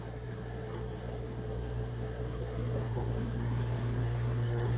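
CrossCountry Voyager diesel multiple unit approaching the platform, the steady low drone of its underfloor diesel engines growing louder.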